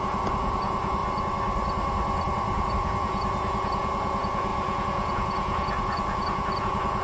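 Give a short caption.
Distant steam locomotive working hard, heard faintly across open fields under a steady high hum and an uneven low rumble of wind on the microphone.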